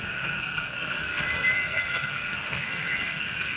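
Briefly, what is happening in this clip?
A 7.25 in gauge Tinkerbell-class live steam locomotive and its ride-on cars approaching and running past.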